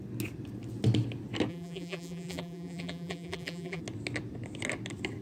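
Scattered light clicks and taps of a cologne bottle and its packaging being handled, the sharpest about half a second in, over a faint steady low hum.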